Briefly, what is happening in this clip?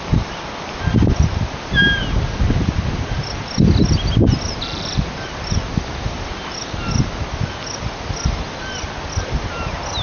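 Outdoor ambience with scattered short high chirps and a few low bumps.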